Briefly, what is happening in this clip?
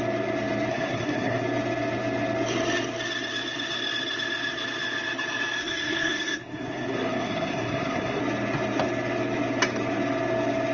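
Craftsman 10-inch bandsaw running and cutting 3/4-inch plywood.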